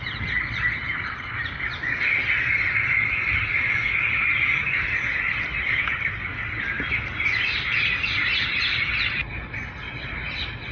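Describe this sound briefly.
Many birds chirping and calling at once, a steady dense chatter, over a low rumble.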